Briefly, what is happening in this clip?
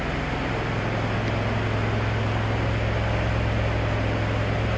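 Lincoln Eagle 10000 Plus engine-driven welder-generator running steadily, a loud, even engine drone.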